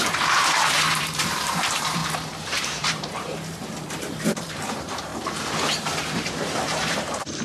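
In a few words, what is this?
yard work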